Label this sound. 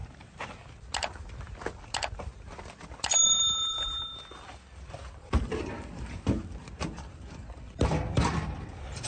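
impacts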